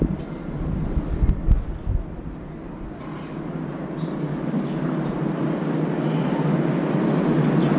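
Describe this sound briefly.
Oriental turtle dove cooing.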